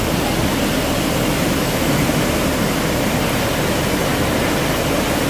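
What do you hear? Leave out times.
Heavy storm rain pouring down in wind, a steady rushing hiss.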